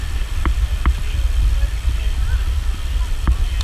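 Wind and road rumble on the microphone of a camera riding along on a moving bicycle, a steady low buffeting, with three sharp clicks.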